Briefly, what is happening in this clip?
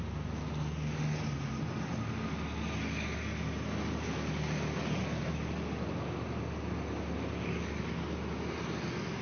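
Street traffic.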